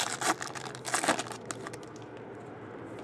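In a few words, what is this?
card pack wrapper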